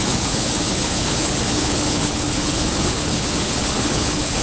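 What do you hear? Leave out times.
Machinery of a sunflower seed dehulling line running.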